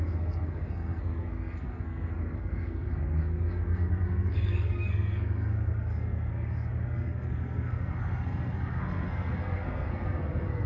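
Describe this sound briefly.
Steady low mechanical rumble like a running vehicle engine.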